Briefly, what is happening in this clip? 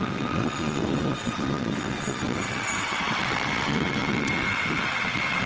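Boeing 717-200's two Rolls-Royce BR715 turbofans at takeoff power as it lifts off and climbs away.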